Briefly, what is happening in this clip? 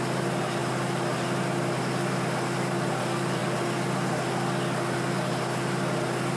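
Diesel passenger train's engine idling at a standstill: a loud, steady hum with a constant drone that does not change.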